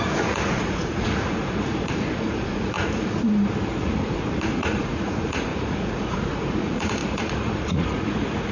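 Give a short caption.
Scattered light clicks and taps, about ten, irregularly spaced, as gloved hands handle a small plastic epoxy cup and a glitter tumbler on a cup turner, over a steady low hum.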